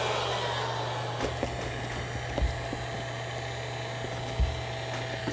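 Electric heat gun blowing hot air, a steady fan hiss over a low hum, heating a PVC boat patch to soften the urethane glue so the bond lets go. Two faint low knocks come about a third and about four-fifths of the way through.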